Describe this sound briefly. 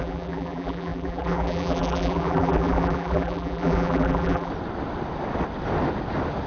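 Wind buffeting the microphone: a loud, rough rumble that rises and falls a little.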